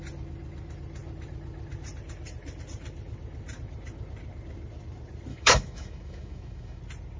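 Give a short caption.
Farm utility vehicle's engine running steadily, heard from inside its cab.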